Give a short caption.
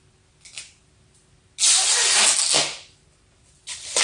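Toy packaging being ripped open along its zip tear strip.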